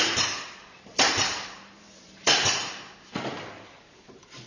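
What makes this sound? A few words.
wooden frame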